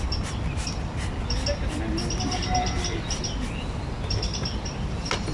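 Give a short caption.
Songbirds singing faintly: repeated high trilling phrases and short chirps over a low outdoor rumble.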